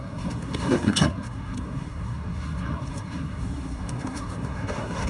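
Small scrapes, rubs and clicks of hands handling a voltage regulator and its wiring in a cramped engine compartment, with a brief cluster of louder clicks about a second in, over a steady low rumble.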